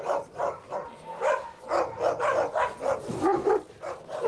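Alabai (Central Asian Shepherd Dog) barking at a wolf through a fence, a quick run of loud barks, two to three a second.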